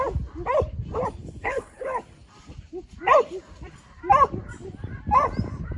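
Black-and-tan working yard dog giving its mob bark while pushing sheep: a string of short, single barks, quick at first, then spaced out, with the two loudest about three and four seconds in.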